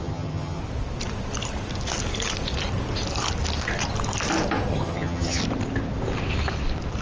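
A person chewing and biting grilled meat from a skewer: irregular wet mouth clicks and smacks that start about a second in, with the loudest near the end.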